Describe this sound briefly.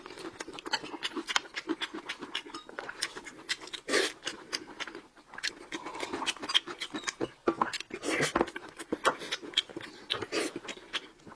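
Close-miked eating sounds: two people chewing and lip-smacking on boiled dumplings and meat, with many short wet smacks and clicks at an irregular pace.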